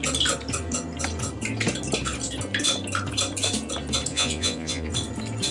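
Metal wire whisk beating eggs and melted butter in a glass bowl, its wires clicking against the glass in a rapid, uneven run.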